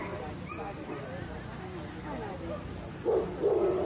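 A dog barking twice about three seconds in, a short bark and then a longer one, over low background voices.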